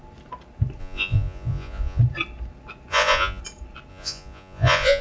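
A person chewing a mouthful of crispy fried chicken sandwich: soft, rhythmic low thuds of chewing with small wet mouth clicks, and two louder crunchy clicks about three and five seconds in.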